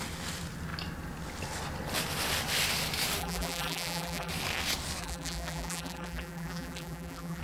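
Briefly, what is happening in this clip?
Close-miked eating sounds: a person biting and chewing fast food.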